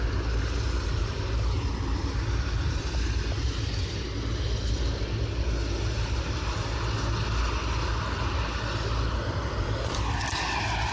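Combine harvesters cutting rapeseed, heard from a distance as a steady mechanical drone with a heavy low rumble. Near the end a few short clicks come in and the pitch of the drone shifts.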